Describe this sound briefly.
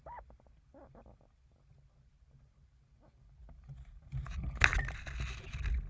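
RS Feva sailing dinghy under way.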